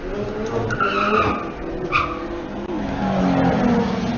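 Drag-racing cars' engines running and revving on the strip, rising and falling in pitch, with a high squeal about a second in and a sharper one around two seconds in.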